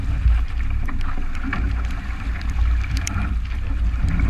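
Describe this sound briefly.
Heavy wind buffeting the camera's microphone as a 29er skiff planes through chop, with water rushing past the hull and frequent sharp knocks and splashes from waves and spray hitting the boat.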